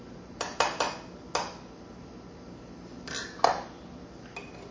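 Small metal reloading gear handled on the bench, with brass cartridge cases and a powder funnel clinking. About six short clinks and taps, the loudest about three and a half seconds in, and a brief ring just before the end.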